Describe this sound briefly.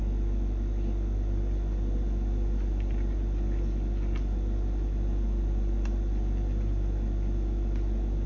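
Steady low hum, unchanging throughout, with a few faint clicks from handling.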